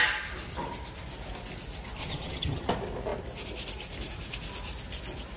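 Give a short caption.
A stiff brush scrubbing clam shells under running tap water: a fast, steady rasping rub over the hiss of the water.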